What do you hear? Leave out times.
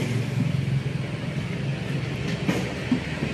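Road traffic: a steady low engine rumble.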